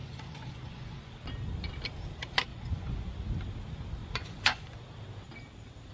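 Steel spade digging into hard, dry soil, with dull scraping and a few small clicks, and two sharp metallic clinks, about two and a half and four and a half seconds in, as the blade strikes stone or brick.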